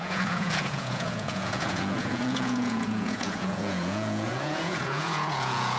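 Rally car engine revving hard on loose gravel, in the second half a Subaru Impreza's. Its pitch climbs, drops sharply about four seconds in with a lift or gear change, then climbs again. Tyres scrabble and slide on the dirt under it.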